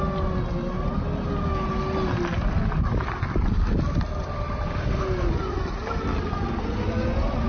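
Propane-powered Cat P9000 forklift running while being driven and turned, with a whining tone that rises and falls with speed over a low engine rumble. A few short clunks come about halfway through.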